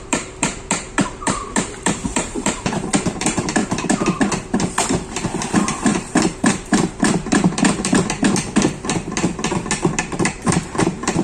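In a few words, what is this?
tapping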